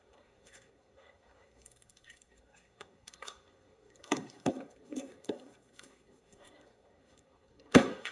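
Hands working on engine-bay hoses and plastic parts: light rubbing and scattered clicks, a quick run of knocks about four and a half seconds in, and one sharp click about eight seconds in, the loudest sound.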